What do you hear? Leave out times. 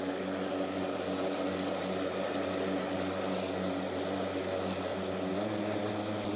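Kärcher battery-powered commercial rotary lawn mower running at maximum blade speed while cutting and collecting grass: a steady electric motor-and-blade hum whose pitch shifts slightly up and down a few times.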